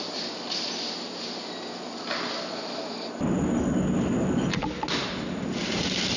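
Crossbow fired: a loud, sharp crack of the string release, followed about a third of a second later by a second smack, typical of the bolt striking the deer. A rustling noise then swells near the end.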